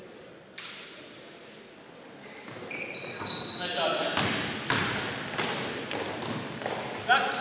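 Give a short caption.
Basketball bouncing on a hardwood gym floor, echoing in the hall.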